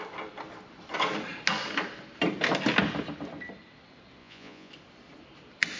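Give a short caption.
Metal clinks and knocks from hand tools and sheet-metal chassis parts being handled while a telecom cabinet is unbolted.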